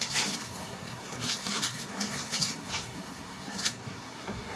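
Aluminium foil crinkling in several short, faint rustles as it is folded and pressed down around a piece of fried green plantain to flatten it.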